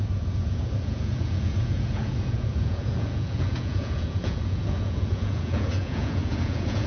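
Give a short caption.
Double-stack container well cars of a freight train rolling past close by: a steady low rumble of steel wheels on rail, with scattered sharp clicks and clanks.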